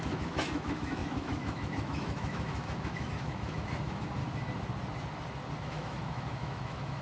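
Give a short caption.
Steady low rumbling background noise, like a running motor.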